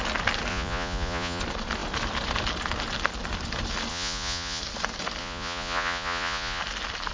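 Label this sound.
bicycle tyres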